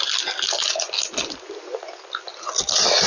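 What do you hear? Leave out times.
Close-miked mouth sounds of a person eating: chewing and biting.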